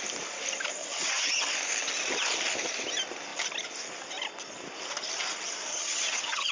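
Electric radio-controlled trucks racing on a dirt track strewn with dry leaves. High motor and drivetrain whine rises and falls as they pass, with tyres scrabbling through the leaves and dirt, loudest about one and a half seconds in.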